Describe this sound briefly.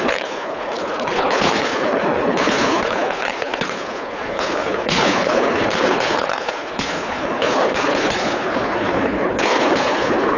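A fireworks display: aerial shells bursting in quick succession, many sharp bangs with crackling between them and no pause.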